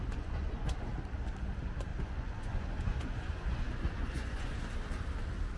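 Outdoor ambience on a rainy day: a steady low rumble with a haze of noise over it and a few scattered sharp ticks.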